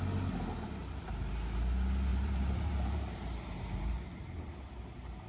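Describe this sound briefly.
Heavy diesel engine of earthmoving machinery working under load, revving up and down so its pitch rises and falls again and again, with a few abrupt jumps in pitch.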